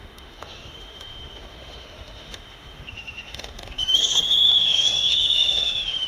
Laysan albatross dancing ... Sand Island ... Midway Atoll ... calls and bill clapperings ... Sony ECM 959 single point stereo mic to Sony Minidisk ... warm ... sunny ... blustery morning ...
United States, 27 December 1997